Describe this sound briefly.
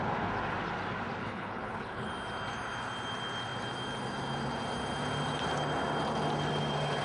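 Home-converted electric car moving slowly over wet, muddy ground: a thin, steady high whine from its electric drive and a low hum that rises in pitch as it pulls, over a constant wash of noise from the wet surroundings.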